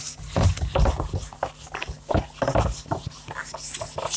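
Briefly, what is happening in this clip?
A hand-held eraser wiping a whiteboard: irregular soft rubbing swishes mixed with light knocks and taps against the board.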